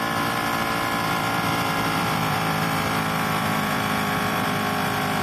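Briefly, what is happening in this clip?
Ducati sport motorcycle's engine running steadily under way, with wind rush over the helmet.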